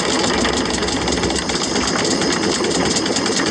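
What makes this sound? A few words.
steam traction engine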